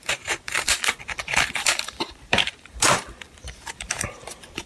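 Card-backed plastic blister pack being cut open with a small cutting tool: a run of irregular sharp snips and crackles of plastic and card.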